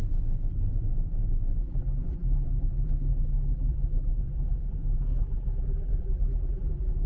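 Steady low rumble of engine and tyre noise heard from inside a moving vehicle's cabin while driving.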